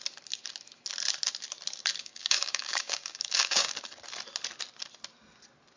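Foil wrapper of a Donruss football card pack crinkling as it is opened and the cards are pulled out. After light rustles, a dense crinkle starts about a second in, lasts about four seconds, then stops.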